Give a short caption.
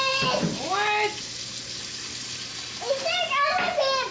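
A toddler's high-pitched wordless calls, several of them, rising and falling, over a kitchen tap running into the sink.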